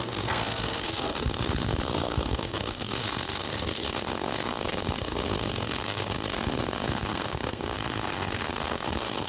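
Steady running noise of machinery in a steel fabrication shop, with a few sharp clicks.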